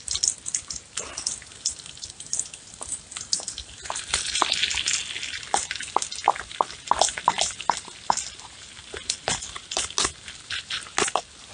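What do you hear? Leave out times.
Chopped shallot frying in oil in a small pan over a tuna-can oil stove: faint, irregular crackling and popping.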